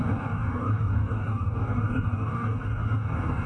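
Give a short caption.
Motorcycle engine pulling steadily at road speed, with wind rushing over the camera's microphone as a loud, even drone.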